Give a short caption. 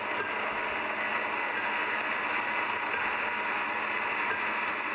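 Marvel metal-cutting band saw running under power feed, its blade cutting steadily through a steel-looking jaw-blank bar with a steady whirring hiss.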